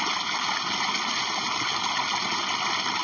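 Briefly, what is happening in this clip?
Small stream spilling over a boulder in a low waterfall: a steady, even splashing flow of water.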